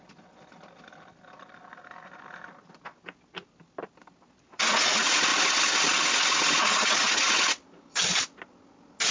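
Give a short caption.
Compressed-air blow gun blasting chips out of a lathe's 3-jaw chuck and scroll.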